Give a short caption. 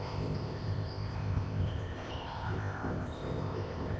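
Game noise in a large hall: a ball bouncing and many voices talking at once.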